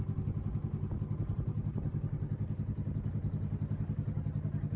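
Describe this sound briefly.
Boat engine running steadily at cruising speed, an even low drone that does not change pitch.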